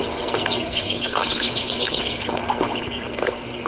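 Three-week-old ducklings peeping: scattered short high calls, with a fast run of chirps slowly falling in pitch from about a second in.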